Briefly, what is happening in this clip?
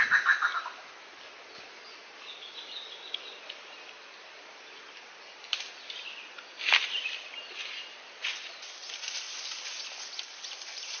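Footsteps crunching and rustling through dry leaf litter and banana and bamboo debris.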